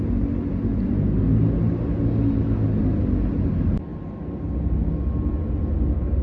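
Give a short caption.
A steady low mechanical rumble with a droning hum.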